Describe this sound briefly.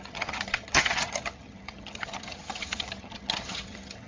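Plastic packet of frozen momos crinkling as it is handled and cut open with scissors: irregular rustles and sharp snips, with a faint steady hum underneath.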